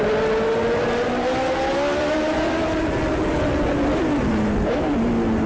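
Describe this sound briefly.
Onboard sound of a 1974 Hesketh 308 Formula One car's Cosworth DFV V8 at racing speed, the revs climbing under acceleration and falling through gear changes and braking, again and again through the tight corners.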